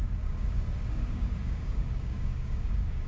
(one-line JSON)
{"title": "Utena, Lithuania, inside big rainwater pipe", "date": "2018-08-09 10:20:00", "description": "during the reconstruction of one of the main streets they have changed all communications under the street and installed big rainwater pipe. could not resist to get into the pipe and record the chtonic sounds. four channels: two omni mics and two contact ones.", "latitude": "55.51", "longitude": "25.60", "altitude": "105", "timezone": "GMT+1"}